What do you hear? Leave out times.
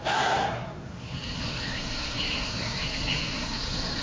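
Water pouring from a bamboo pipe into a stone trough and splashing steadily as clothes are washed by hand in it.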